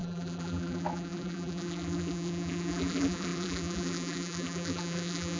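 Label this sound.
lawn mower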